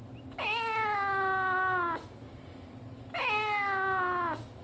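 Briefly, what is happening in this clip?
Domestic cat meowing over and over: about eight long, drawn-out meows, each falling in pitch.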